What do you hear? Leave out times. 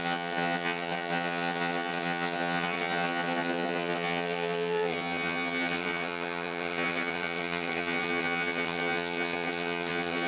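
Warco mini lathe running with a steady machine whine while it takes a finishing cut on aluminium bar stock.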